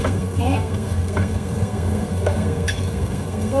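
Spatula stirring diced vegetables and sausage sizzling in a frying pan over a high gas flame, with a few sharp clicks of the spatula against the pan. A steady low hum runs underneath.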